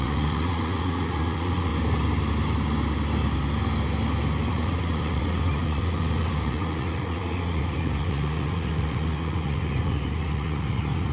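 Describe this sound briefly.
Kubota M6040 SU tractor's diesel engine running steadily as it cultivates a flooded rice paddy.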